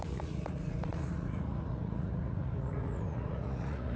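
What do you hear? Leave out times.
Steady low motor hum, even and unchanging.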